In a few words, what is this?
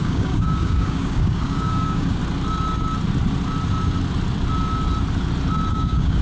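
reversing alarm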